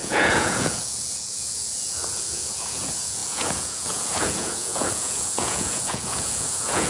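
Footsteps crunching on a dirt trail with dry leaves and stones, walking at an even pace of about two steps a second, over a steady high hiss.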